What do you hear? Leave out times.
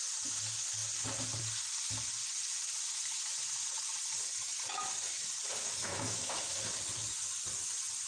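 Potato chips deep-frying in hot oil in a pan: a steady sizzle. A few light clicks of steel tongs against the pan come as the finished chips are lifted out.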